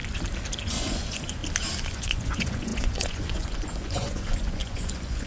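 Cats eating at close range: faint, irregular small clicks of chewing.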